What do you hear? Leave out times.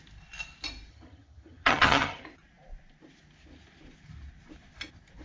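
Hand work on the water pump in a car's engine bay: scattered light metallic clicks and knocks of parts and tools being handled.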